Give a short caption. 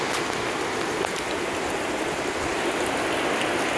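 Storm wind and rain.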